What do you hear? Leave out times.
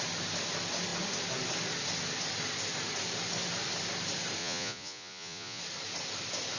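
Four-track tablet strip packing machine running.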